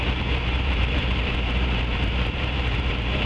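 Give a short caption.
Light single-engine propeller aircraft's engine and propeller running steadily in flight, heard from inside the cockpit as a loud, even drone.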